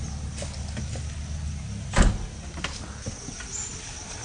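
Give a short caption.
A vehicle engine idling low.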